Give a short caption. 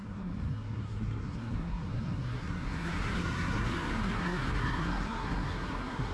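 A car passing by on a street.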